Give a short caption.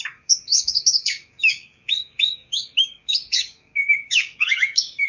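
Oriental magpie-robin singing: a fast, varied stream of sharp chirps, whistles and rattling runs, broken by short pauses.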